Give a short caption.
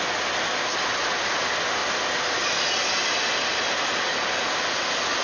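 Double-stack intermodal freight train's cars rolling past at steady speed: a continuous rush of steel wheels on rail with a steady high whine over it.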